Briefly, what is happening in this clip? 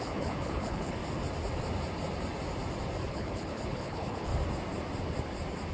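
Sea waves washing on the shore: a continuous, steady rush of surf with low rumbling swells.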